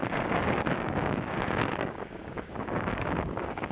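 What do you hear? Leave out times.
Loud, gusting wind noise on the microphone of a big motorcycle riding a dirt trail, with the bike's running sound underneath.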